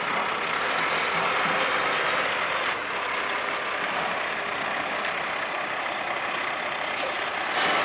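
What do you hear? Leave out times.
Peterbilt dump truck's diesel engine running steadily as the tractor and loaded end-dump trailer back up slowly.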